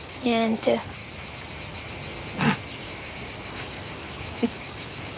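A steady high chorus of insects chirring, with a short human voice about half a second in and a brief knock just before the middle.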